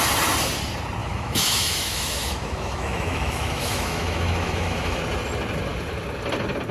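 Freightliner semi-truck's air brakes letting out two loud hisses of air, the second starting with a sharp pop, as the parking brakes are set on the parked rig, over a steady low rumble.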